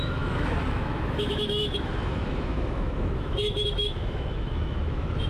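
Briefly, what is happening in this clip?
Motorcycle riding through traffic under a steady low rumble.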